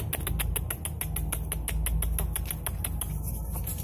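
A rapid, even series of sharp clicks, about eight a second, starting just after the start and stopping after about three seconds.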